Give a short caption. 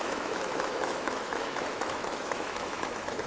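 Audience applauding.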